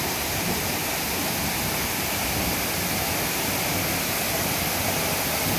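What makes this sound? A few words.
waterfall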